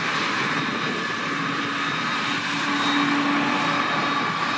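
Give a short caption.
Claas Jaguar 960 self-propelled forage harvester chopping maize under load, its engine and chopping gear running steadily with a constant high whine, alongside a tractor pulling a silage trailer.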